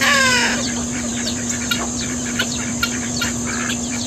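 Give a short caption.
Backyard flock of chickens, turkeys and guinea fowl feeding, with scattered clucks and short calls, over a steady high drone.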